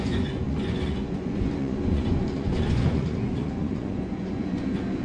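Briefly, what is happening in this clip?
Interior of a moving city bus: a steady low rumble of drivetrain and road noise.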